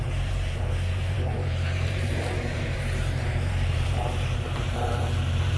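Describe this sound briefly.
Farm tractor's diesel engine running steadily: a low, even hum that holds one pitch throughout.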